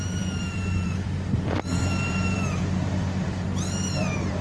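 Kitten meowing three times, high-pitched calls each under a second long, the last one rising and then falling. A single sharp click comes between the first and second calls.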